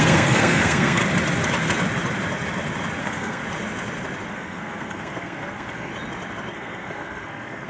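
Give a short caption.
A Class 50 diesel locomotive, with its English Electric 16CSVT V16 engine, passes running light.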